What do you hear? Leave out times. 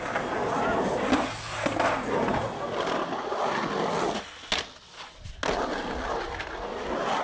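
Skateboard wheels rolling and carving across the concrete of an empty swimming pool, with several sharp clacks and scrapes of the board and trucks striking the coping.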